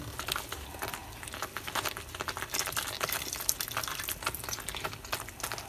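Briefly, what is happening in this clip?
Cooked spaghetti being lifted from its pot and dropped into a dish of creamy baked feta sauce: faint wet slaps and small utensil clicks.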